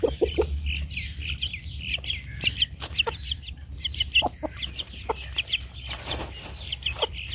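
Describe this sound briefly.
Aseel chickens clucking while foraging, with scattered short clicks and a low rumble underneath.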